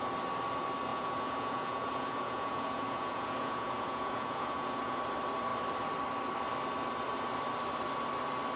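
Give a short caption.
Steady fan-like hiss with a faint, even high hum.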